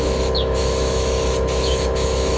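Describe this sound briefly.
HVLP spray gun hissing in short on-and-off bursts as its trigger is pulled and released, laying acrylic enamel on steel wheels, over a steady mechanical hum.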